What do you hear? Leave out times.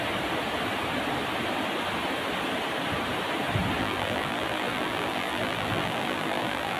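Waterfall pouring over rock ledges into a pool: a steady, dense rush of falling water.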